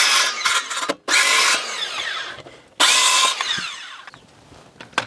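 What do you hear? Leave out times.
Makita cordless circular saw trimming the overhanging ends of wooden ladder rungs flush: four short cuts, the motor whining up for each and falling in pitch as it winds down after the trigger is released.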